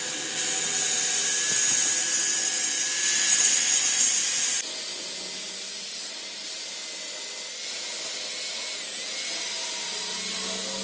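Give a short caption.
Handheld angle grinder running steadily as its disc grinds down weld built up on a truck differential pinion's spiral gear tooth, reshaping the rebuilt tooth; a high motor whine wavers slightly in pitch as the disc bears on the metal.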